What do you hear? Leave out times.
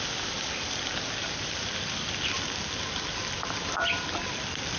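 Pig head roasting on a wire grill over charcoal, with a steady sizzling and crackling hiss from the glazed meat and coals.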